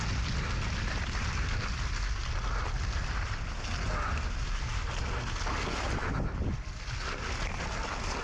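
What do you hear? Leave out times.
Steady, loud wind rush buffeting the microphone, with three brief dips in level.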